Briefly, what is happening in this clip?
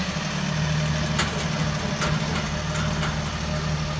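Tractor diesel engine running steadily at low speed, with scattered light clicks and knocks over it.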